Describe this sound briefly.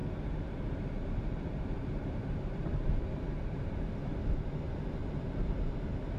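Steady low rumble of a car's engine and tyres, heard from inside the cabin while driving.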